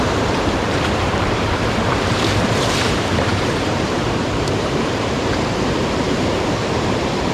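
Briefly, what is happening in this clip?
A rain-swollen mountain stream rushing steadily over rocks, a dense, unbroken wash of water noise.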